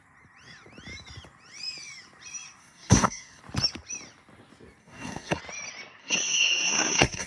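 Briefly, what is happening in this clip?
A young child making high-pitched squeaky vocal noises: a string of short rising-and-falling squeaks.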